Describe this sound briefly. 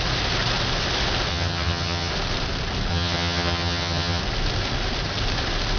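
Heavy rain pelting a car's windshield and roof, heard from inside the cabin as a steady dense hiss, over the low rumble of the car moving along a wet road.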